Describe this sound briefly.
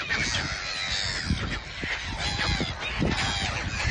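A dense, overlapping chorus of many seabirds calling at once, gulls and terns, with short harsh cries.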